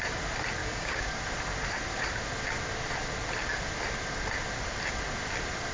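Computer mouse scroll wheel clicking, a faint tick about twice a second, over a low steady hum.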